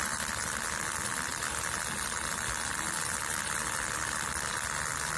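Small 12-volt DC motor running steadily, spinning the shaft of a Tata BS3 speedometer sensor on a bench test, with an even, fairly high-pitched hum.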